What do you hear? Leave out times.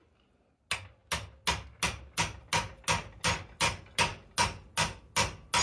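Hand hammer striking a steel horseshoe clamped in a blacksmith's leg vise.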